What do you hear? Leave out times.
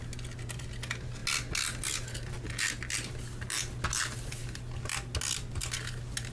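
Paper pages being pulled off and pressed onto the binding discs of a disc-bound planner, with paper handling: an irregular string of sharp clicks and snaps.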